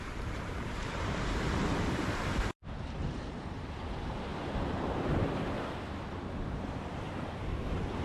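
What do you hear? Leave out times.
Ocean surf breaking and washing up the beach, with wind buffeting an unshielded microphone.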